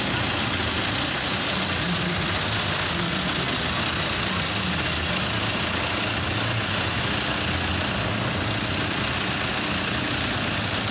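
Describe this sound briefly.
A John Deere utility tractor's diesel engine running steadily at low speed as it tows a passenger tram.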